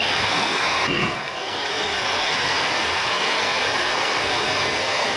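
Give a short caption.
Handheld electric drill working the aluminium brake plate of a motorbike front wheel hub, polishing the plate. It runs steadily under load with a few short stops, each restart marked by a rising whine as the motor spins back up.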